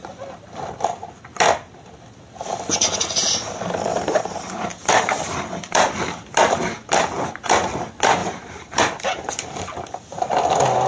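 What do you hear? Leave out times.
Plastic toy dump truck pushed by hand over a gritty floor: its plastic wheels roll and scrape.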